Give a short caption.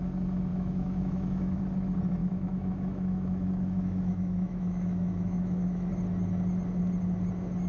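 Polaris RZR 900 side-by-side's parallel-twin engine running at a steady cruising speed on a flat trail.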